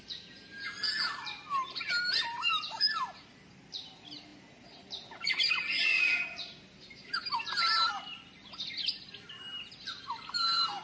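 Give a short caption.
Black-naped oriole (kepodang) calling.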